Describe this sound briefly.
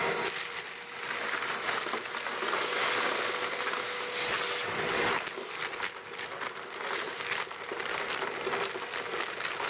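Vacmaster Professional 9-gallon wet/dry shop vac switched on.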